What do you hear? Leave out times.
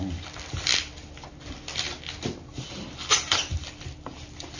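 Close-up eating sounds: chewing and mouth noises, with wooden chopsticks and a wooden spoon clicking and scraping against metal lunchbox containers.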